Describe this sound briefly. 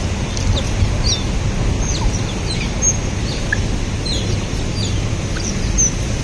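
Smooth-coated otters chirping: scattered short, high squeaks, some rising and some falling, over a steady low city hum.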